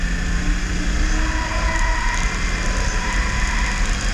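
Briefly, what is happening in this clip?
BMW E36 328is's straight-six engine heard from inside the cabin at speed on track, over heavy road and wind noise.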